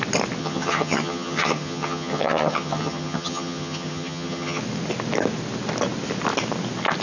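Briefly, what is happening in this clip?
Close-miked chewing and biting of chocolate roll cake with cream filling: scattered short clicks and smacks of the mouth.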